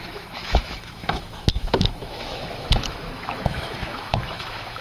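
Canoe being paddled: water swishing around the paddles, with half a dozen sharp knocks, likely paddle strikes against the canoe's side, the loudest two close together in the second second.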